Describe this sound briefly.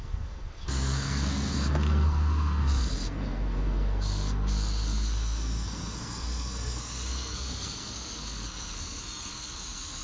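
Aerosol spray-paint cans hissing as black outlines are sprayed onto a wall, in several bursts with short breaks.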